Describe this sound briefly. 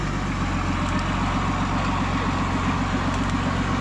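Nissan Patrol GR 4x4's engine running at low revs while crawling slowly through a rough off-road passage. The note shifts a little as the driver eases the throttle on and off.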